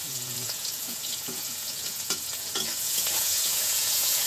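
Chopped onions and bay leaf sizzling in hot oil in an iron kadai, stirred with a metal spatula that scrapes against the pan now and then. The sizzle grows louder about three seconds in.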